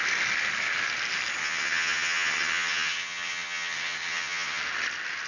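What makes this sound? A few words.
toy train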